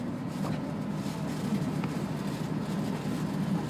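Steady low engine hum and rumble of a city route bus, heard from inside the passenger cabin, with a few faint light ticks.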